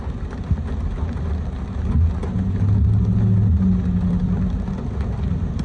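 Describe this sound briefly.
A car driving on wet streets in the rain: a steady low road-and-engine rumble with scattered taps of rain.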